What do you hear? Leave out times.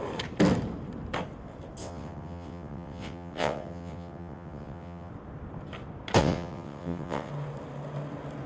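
Skateboard deck slapping and clacking on pavement in trick attempts.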